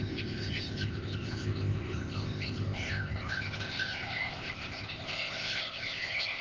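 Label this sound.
gulls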